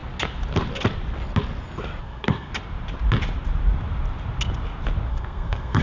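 Basketball being dribbled on a hard outdoor court: a run of irregularly spaced bounces, with a louder pair of bounces near the end.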